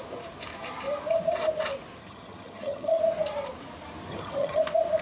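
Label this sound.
pigeon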